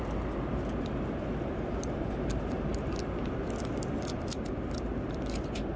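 Steady airliner cabin noise in flight, with crackling of thin plastic film from about one and a half seconds in as it is peeled back off a hot in-flight meal dish.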